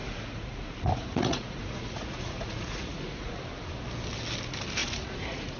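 A large kitchen knife knocks twice, sharply, on a cutting board a little after a second in, as a pineapple is chopped or the knife is set down. Faint plastic-bag rustling follows.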